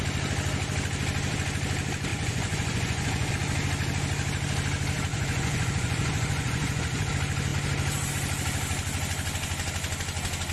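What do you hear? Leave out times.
Sawmill band saw running steadily and ripping lengthwise through a teak log: a constant machine drone with the hiss of the blade in the wood.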